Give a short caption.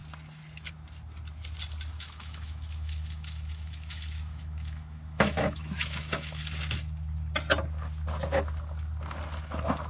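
Baking paper and aluminium foil crinkling and rustling in uneven bursts as fish is wrapped in them by hand, over a steady low hum.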